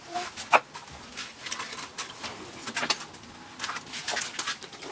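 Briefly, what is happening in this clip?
Cleaver cutting through a peeled raw vegetable and striking a wooden chopping board: irregular sharp knocks, some in quick runs, with short pauses between. Birds call faintly in the background.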